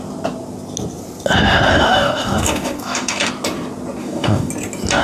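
Small metal hand tools, scissors and tweezers, being picked up and set down on a wooden table: light clicks and clinks, with a brief rustle about one and a half seconds in.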